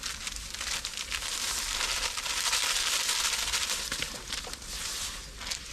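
Open wood fire crackling under a large pot of boiling water, with a packet crinkling in hand.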